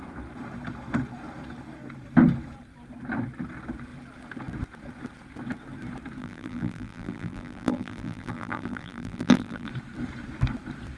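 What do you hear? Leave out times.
Water and wind rushing past a Farr 280 sportsboat under sail, swelling louder now and then, with a few sharp knocks and clatters on deck.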